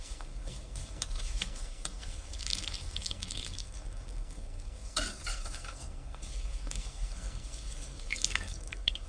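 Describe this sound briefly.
Water splashing and dripping as moringa leaves are swished and lifted by hand in a metal bowl of water, with a few light clicks against the bowl.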